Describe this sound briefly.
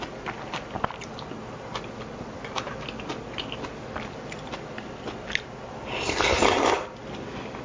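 Close-miked eating of chicken kalguksu.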